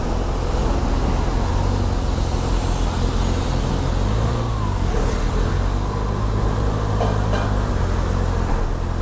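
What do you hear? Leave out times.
Kawasaki Ninja ZX-6R's inline-four engine running at low revs.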